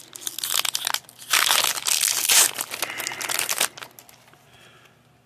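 Foil wrapper of a Pokémon booster pack crinkling and tearing as it is opened, in two spells of rustling, the second starting about one and a half seconds in; the rustling stops a little after three and a half seconds in.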